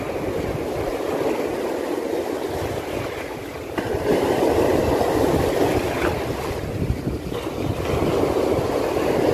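Shallow sea surf washing and foaming, with wind on the microphone; the wash grows louder about three and a half seconds in.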